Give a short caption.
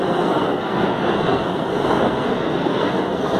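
An R160 subway train pulling out of an underground station, its cars passing close by. Wheels running on the rails make a loud, steady rush of noise.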